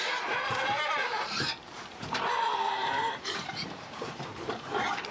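Domestic pigs squealing: two long, loud squeals in the first half, then fainter sounds from the pen.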